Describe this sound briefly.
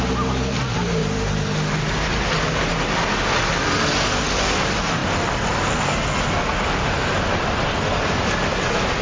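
City street ambience: a steady low rumble of traffic.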